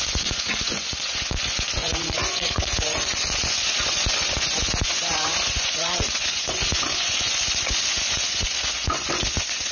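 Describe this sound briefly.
Garlic, onion and raw chicken thigh pieces sizzling in hot oil in a stainless steel pot, with short clicks and scrapes as they are stirred.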